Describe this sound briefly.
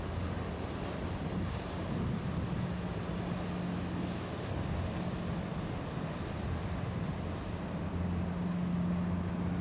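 Low, steady drone of a passing boat engine that swells and fades, over a constant wash of river water and wind noise on the microphone.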